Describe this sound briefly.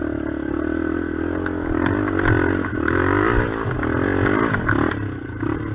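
Enduro motorcycle engine revving hard on a climb.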